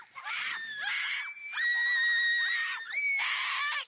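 Children screaming: a run of high-pitched screams, the longest held for about a second in the middle, cut off at the end.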